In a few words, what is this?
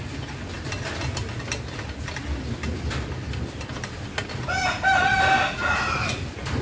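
rooster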